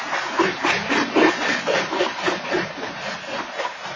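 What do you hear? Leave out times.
BNSF freight train cars rolling past, with the wheels rattling and clanking over the rails in a run of irregular knocks, picked up by a security camera's microphone.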